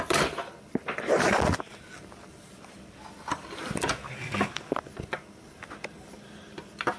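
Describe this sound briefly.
Hard plastic toy figures knocking and clattering against each other and the tabletop as they are handled: a series of separate clicks and knocks.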